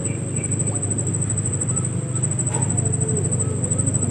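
An insect trilling in one steady, high-pitched, finely pulsed tone, over a low steady rumble.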